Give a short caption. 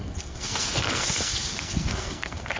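A loud crackling rustle of dry leaf litter as an unseen animal dashes through the undergrowth.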